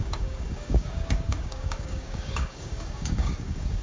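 A slotted spatula stirs and scrapes a vegetable masala around a black kadai, with irregular scrapes and knocks against the pan over a steady sizzle of the masala frying in oil.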